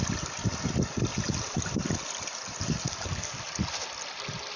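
Shallow stream water trickling and gurgling, with irregular low thumps through it, strongest about one to two seconds in.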